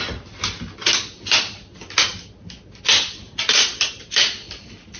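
Shock-corded camping cot support poles clacking as their sections are pulled out and snapped together: a string of sharp clicks, about two or three a second.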